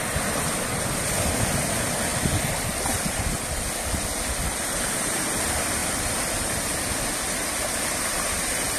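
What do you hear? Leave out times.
Small waves washing in over a sandy beach: a steady wash of surf, with a few low rumbles of wind on the microphone.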